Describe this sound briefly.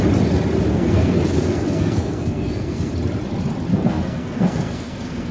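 London Underground S7 Stock train heard from inside the carriage as it gets under way.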